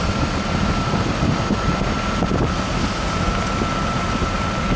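Wind buffeting the microphone: an uneven low rumble with gusty thumps, over a thin steady high tone.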